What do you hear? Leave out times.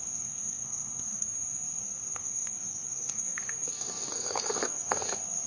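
Night insects, crickets, trilling as one steady high-pitched tone.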